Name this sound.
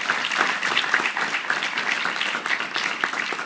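applause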